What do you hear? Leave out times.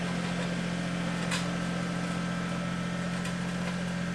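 Car engine running steadily.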